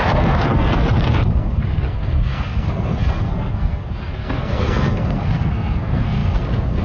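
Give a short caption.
Wind buffeting the microphone over water sloshing and splashing against a sailing kayak's hull in choppy sea.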